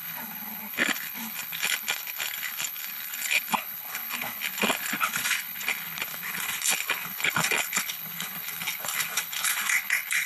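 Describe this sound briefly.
Puppies whimpering and growling softly as they tussle and scrabble on newspaper.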